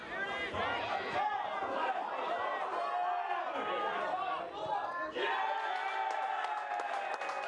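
Players and a small crowd of spectators shouting during play. A goal follows, and near the end a long held cheer rises over the voices.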